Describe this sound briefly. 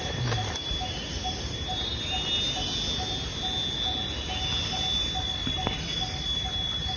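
Forest insects.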